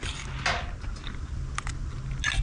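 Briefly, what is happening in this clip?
A person chewing a mouthful of biscuit close to the microphone: quiet, irregular chewing with small clicks and crunches.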